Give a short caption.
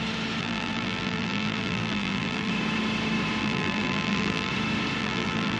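Fendt tractor engine working under load as it pulls a forestry mulcher up a steep slope, the mulcher's rotor whining steadily, growing louder as it comes closer.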